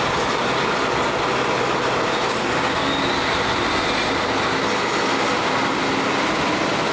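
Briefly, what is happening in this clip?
Kashima Rinkai Railway 6000 series diesel railcar pulling out of the station, its diesel engine running under power and its wheels rolling on the rails as it moves past. The sound holds steady throughout.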